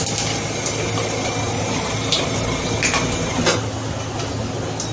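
Cumin seeds sizzling in hot mustard oil in a steel kadhai: a steady frying hiss with a few sharp pops and crackles.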